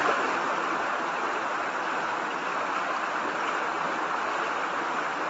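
Steady rush of a fast-flowing mountain stream, cutting in suddenly about a quarter of half a second in after silence.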